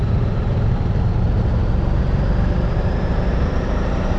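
Ducati Desert X motorcycle under way, its 937 cc Testastretta L-twin engine running steadily.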